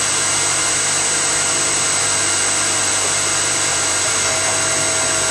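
Electric motor and hydraulic pump, salvaged from a vehicle lift and driven by an inverter at full 50 Hz speed, running with a steady hum while the press ram travels. A faint higher whine joins in near the end.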